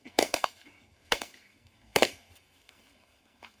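Sharp hand claps in a Fijian kava (yaqona) ceremony: a quick run of three claps, a single clap about a second in, and a close double clap just after two seconds.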